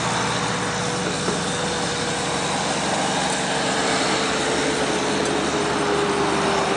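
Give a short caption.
Heavy diesel trucks passing close.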